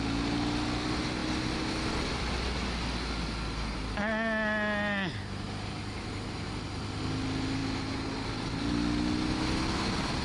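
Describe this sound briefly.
Motorcycle engine running while riding, with steady wind and road rush.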